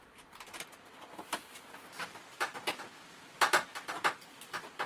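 Irregular light clicks, taps and rustles of electrical cable being handled and fed through conduit along the bare panels of a van's cargo area.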